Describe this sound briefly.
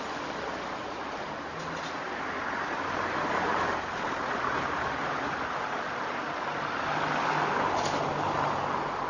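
Street traffic.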